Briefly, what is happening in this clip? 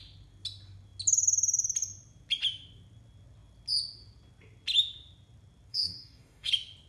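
Kolibri ninja (van Hasselt's sunbird) singing.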